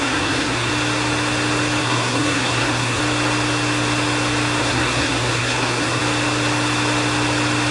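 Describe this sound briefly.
Hair dryer running steadily.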